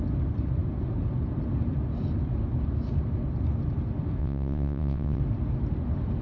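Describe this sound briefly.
Steady low rumble in the cabin of an Airbus A350-900 taxiing on the ground, its Rolls-Royce Trent XWB engines running at low thrust.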